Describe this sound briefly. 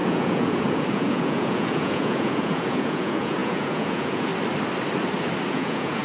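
Ocean surf breaking and washing up the sand.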